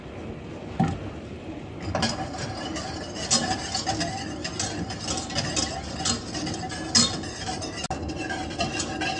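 A utensil stirring a simmering red wine and butter sauce in a stainless steel pot, clicking and scraping against the pot's sides over a bubbling sizzle. The stirring starts about two seconds in, with frequent clinks.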